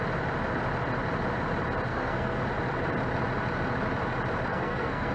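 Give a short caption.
Crane truck's diesel engine running steadily, powering the hydraulic boom as it lifts a cut section of tree.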